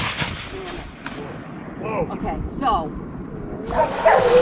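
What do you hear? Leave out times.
A hunting dog whining eagerly.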